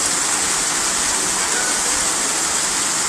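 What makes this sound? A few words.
rain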